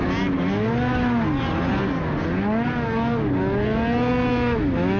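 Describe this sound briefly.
Ski-Doo 850 two-stroke snowmobile engine under load in deep powder.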